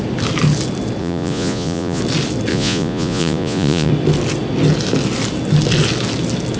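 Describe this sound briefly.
A fork stirring crumbly pistachio cookie dough in a glass bowl: irregular soft crunching and squishing as the flour and chopped nuts are worked in, with sharp clinks of the metal fork against the glass.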